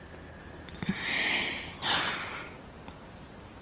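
A person's breathing: a drawn-in breath about a second in, then a short breath out like a sigh.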